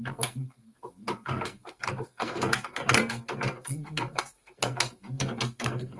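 A man's voice talking steadily.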